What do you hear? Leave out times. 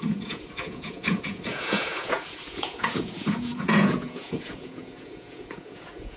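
Handling noise from fitting a gas water heater's new burner assembly and thermocouple: scattered clicks, taps and light metal knocks as the parts are worked into the burner compartment.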